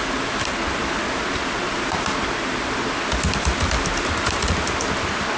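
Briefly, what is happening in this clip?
Typing on a computer keyboard: a few scattered key clicks.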